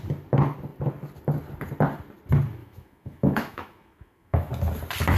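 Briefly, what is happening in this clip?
German Shepherd puppy playing with and chewing a flip-flop on a hard floor and a cardboard box: irregular knocks, scuffs and cardboard rustling, quieter for a couple of stretches.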